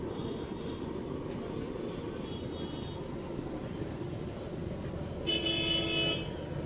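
Steady low rumble of street traffic, with a vehicle horn honking once, just under a second long, near the end.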